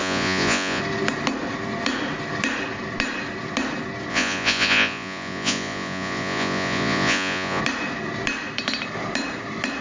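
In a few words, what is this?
blacksmith hammering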